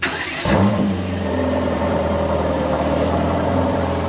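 Mercedes-AMG GT Black Series' twin-turbo V8 starting: it catches suddenly, flares briefly in revs about a second in, then settles into a steady idle.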